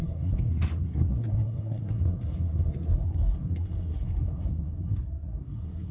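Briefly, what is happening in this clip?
Steady low rumble of a car driving, heard from inside the car.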